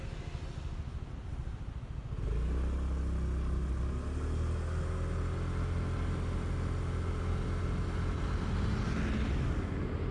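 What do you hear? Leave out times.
Yamaha Neo automatic scooter's single-cylinder engine on the move.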